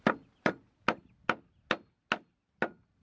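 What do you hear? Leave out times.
A large kitchen knife chopping on a wooden chopping board.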